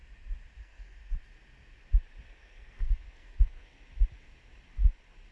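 Dull low thuds, one or two a second, as the wearer of a body-mounted action camera clambers over rocks, his steps and movements knocking through the camera. Behind them runs a steady hiss of surf.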